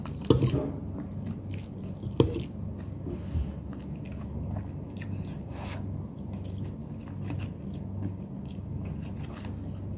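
A person eating noodles: chewing, with sharp clicks of a metal fork against the bowl, the loudest about a half and two and a half seconds in.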